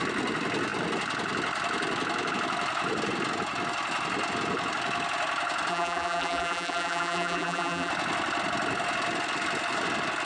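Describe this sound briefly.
Kubota ZT120 walking tractor's single-cylinder diesel engine running steadily with a rapid, even beat, working under load as it pulls a trailer through mud.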